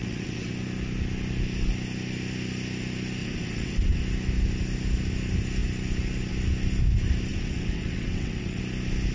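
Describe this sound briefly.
Small engine running steadily under the hiss of a water spray rinsing a bear hide.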